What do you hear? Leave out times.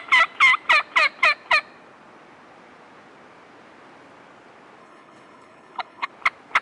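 Turkey yelping.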